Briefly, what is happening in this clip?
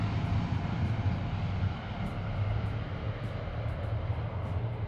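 Airbus A320 jet engines.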